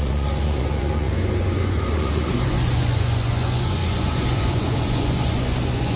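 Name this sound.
freight train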